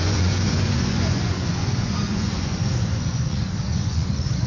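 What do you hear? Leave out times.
An engine running steadily with a low hum.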